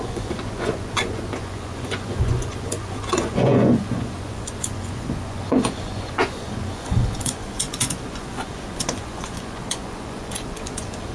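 Scattered light clicks and taps of small metal parts being handled as thumb screws and washers are fitted to a telescope focuser motor's bracket, with a short handling rustle about four seconds in.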